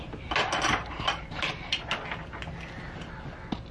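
A quick run of sharp clicks and clatters from small plastic toys handled in a toddler's hands, dying down after about two seconds, with one more click near the end.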